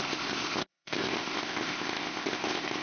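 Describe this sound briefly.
Steady rain, with many separate drops striking.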